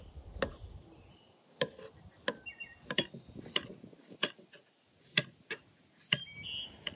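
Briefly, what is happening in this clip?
A kitchen knife slicing a melon on a wooden plate.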